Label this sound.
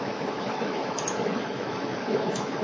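clicking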